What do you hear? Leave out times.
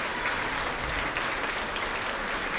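A large seated audience applauding steadily, many hands clapping at once.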